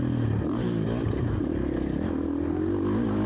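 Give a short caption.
2023 KTM 450 SX-F's single-cylinder four-stroke engine being ridden hard on a motocross track, its revs rising and falling constantly with the throttle, with a couple of brief sharp drops in revs that pick straight back up.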